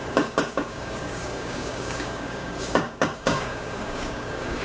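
A colander tapped against the rim of a stainless steel pot, three quick knocks to shake out the drained ground meat, then two or three more clattering knocks of kitchenware about three seconds in.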